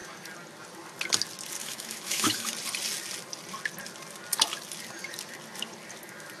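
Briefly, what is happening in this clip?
Water splashing and dripping in a plastic tub as hands rub a roasted poblano pepper under the water to slough off its charred skin.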